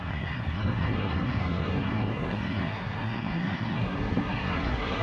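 Jet airliner engine noise: a steady, loud low rumble with a faint steady high tone above it.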